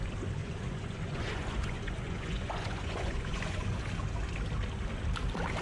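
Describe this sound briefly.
Pool water splashing and lapping from swimmers' strokes.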